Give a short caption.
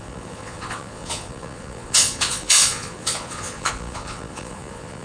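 Cutlery clinking against plates and dishes during a meal: a handful of short, sharp clinks.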